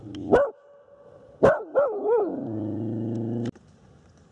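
A dog barks sharply about half a second in, then again at about 1.7 s, the second bark wavering and drawing out into a long low growl that cuts off suddenly.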